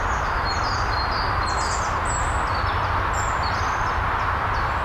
Recorded width a DR-100MKII mounted on tripod. Some hikers went by, I was standing beside the recorder, and a friend walked around nearby. There were also some children playing in the woods. The low noise from the autobahn is always in the background at this otherwise beautiful place. In summer there are a lot of people bathing there, but out of the swimming season, just now and then some hikers come by.